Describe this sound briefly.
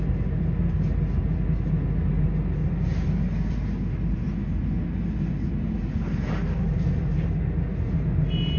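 Volvo B5LH hybrid double-decker bus running, heard from inside the passenger cabin as a steady low rumble.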